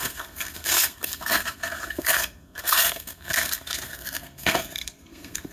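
A die-cast toy car's blister pack being torn open by hand: the cardboard backing card ripping and the clear plastic bubble crinkling, in a series of irregular rips.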